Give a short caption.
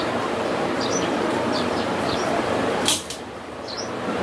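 Small birds chirping repeatedly over a steady background hiss.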